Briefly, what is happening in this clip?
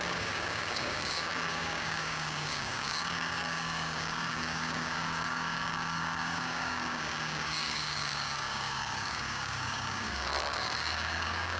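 BMW R1200S boxer twin at speed on track, its engine note climbing and dropping in steps with throttle and gear changes, under a steady rush of wind noise.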